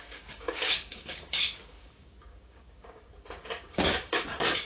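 Metal clinks and knocks from a hanging dial spring balance and its hooks being handled: a few scattered clicks, then a louder cluster of three knocks near the end.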